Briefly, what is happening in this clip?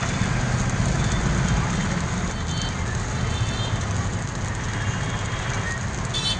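Steady low rumble of a street-side cooking stall, with short high beeps here and there.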